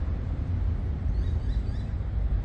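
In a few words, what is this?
bird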